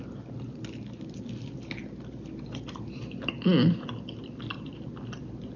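A person chewing a mouthful of burrito close to the microphone, with soft wet mouth clicks, and a short hummed "mm" falling in pitch about three and a half seconds in.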